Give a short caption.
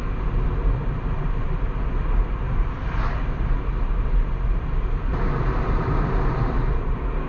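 Steady road and tyre rumble with wind hiss inside the cabin of a Tesla Model 3 driving at about 70 km/h on a country road, with no engine note.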